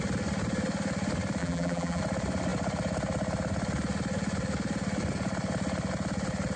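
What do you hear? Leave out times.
Two-stroke Lister stationary engine running steadily on its first run, a fast even beat of firing strokes.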